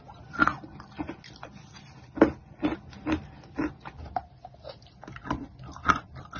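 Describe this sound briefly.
Close-miked mouth sounds of eating wet chalk paste off a spoon: irregular sticky smacks and crunchy chewing clicks.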